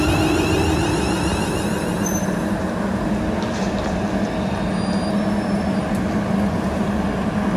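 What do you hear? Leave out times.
Train at the station running with a steady hum, its pitch unchanging.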